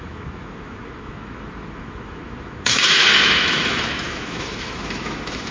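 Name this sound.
air rifle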